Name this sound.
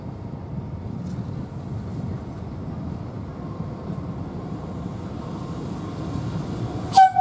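train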